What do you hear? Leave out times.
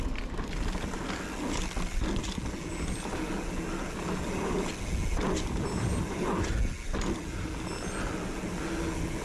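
Hardtail mountain bike riding a rough trail section: a steady low rumble of tyres on dirt, with the frame and chain rattling and giving sharp knocks over bumps.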